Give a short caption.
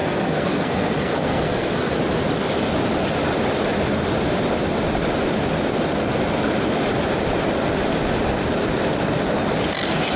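Steady rush of a large river's current flowing past.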